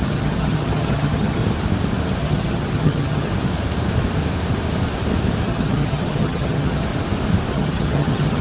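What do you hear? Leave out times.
Open flame of a burning pine-resin-soaked cloth torch, a steady hiss with a low flutter.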